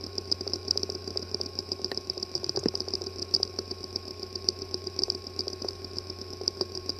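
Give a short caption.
Hard drive with a physically damaged head-disk assembly, running with a steady hum and whine under a rapid, irregular ticking.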